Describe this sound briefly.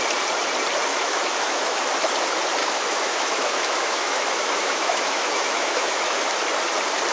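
Mountain stream flowing steadily.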